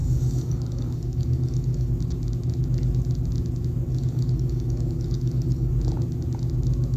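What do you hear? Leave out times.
Steady low hum with a fast, even flutter; no distinct handling sounds stand out.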